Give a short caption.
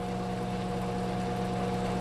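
Chicken and butter frying in a skillet, a soft sizzle that slowly grows louder as the butter starts to bubble, over a steady appliance hum.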